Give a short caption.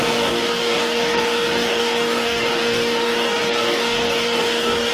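CNC milling machine at work with flood coolant.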